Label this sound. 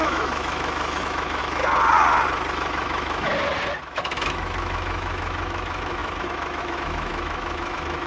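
tractor engine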